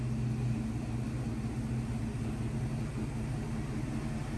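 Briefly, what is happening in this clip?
1978 Ford F-150's 460 cubic-inch big-block V8 idling steadily.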